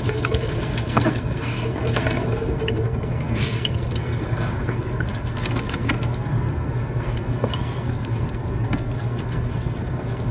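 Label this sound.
coolant draining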